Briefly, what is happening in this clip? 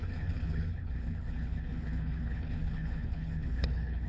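Fishing boat's engine running steadily with a low hum.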